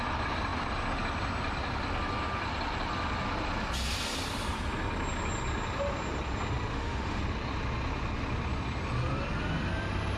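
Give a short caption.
Mack GU713 quad-axle dump truck's diesel engine idling steadily.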